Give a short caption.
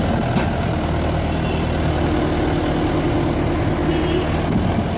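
Mahindra 575 DI tractor's four-cylinder diesel engine running steadily under load as it drags a loaded brick trolley through mud.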